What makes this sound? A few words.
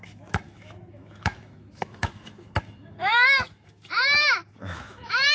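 basketball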